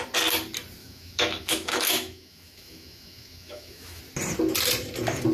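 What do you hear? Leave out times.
Sharp metallic clinks as a steel roller rocker arm is set onto its stud over a valve spring and a wrench is fitted to the adjusting nut.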